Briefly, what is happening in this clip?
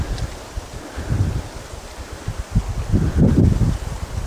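Wind buffeting the camcorder's microphone in irregular low gusts over a faint steady hiss.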